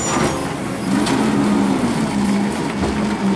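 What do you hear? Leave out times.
Natural-gas-powered side-loading garbage truck's engine revving up and down as its hydraulics work. It is broken by several short air-brake hisses and clanks.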